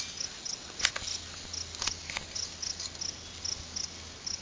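A few sharp metallic clicks and knocks from a brake drum and hub parts being handled, two about a second in and two more about two seconds in. Short high chirps in pairs repeat in the background throughout.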